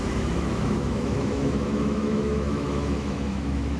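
Steady drone of a running motor: a low hum with several steady pitched tones, unchanged throughout.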